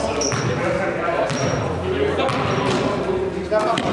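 A basketball being dribbled on a gym floor, bouncing in short repeated thuds, amid the voices of players and spectators.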